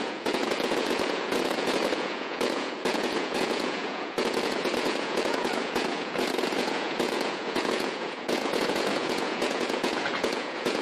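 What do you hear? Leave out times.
Fireworks display going off in quick succession.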